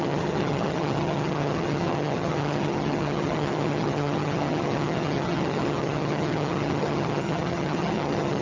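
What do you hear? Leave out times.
Many cam- and dobby-shedding water jet looms running together in a weaving hall: a loud, steady mechanical din in which no single loom's beat stands out.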